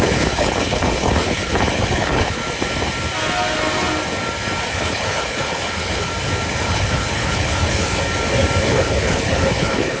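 Freight train of cement hopper wagons rolling past at close range: a steady loud rumble with short wheel clicks over the rails.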